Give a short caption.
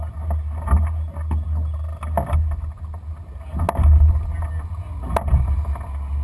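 Wind buffeting the deck-mounted camera's microphone on a Lightning sailing dinghy under sail, with water washing along the hull.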